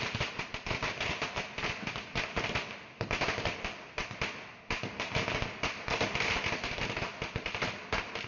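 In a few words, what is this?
firecracker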